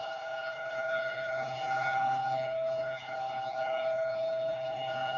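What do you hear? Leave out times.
Outdoor tsunami warning siren sounding a long, steady tone made of two close pitches, with no rise or fall, during a test of the warning system.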